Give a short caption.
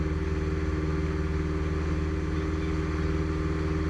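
Light aircraft's engine and propeller droning steadily in flight, heard inside the cabin.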